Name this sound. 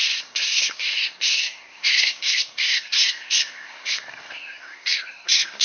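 parrot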